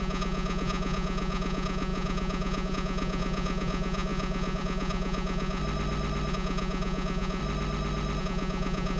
Antalieptė, Lithuania, listening power station electromagnetic
the work of power engines recorded with electromagnetic listening antenna Priezor